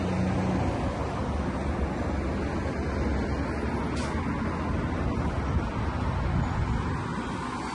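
Road traffic on a wide multi-lane avenue: a steady rush of passing cars' tyres and engines.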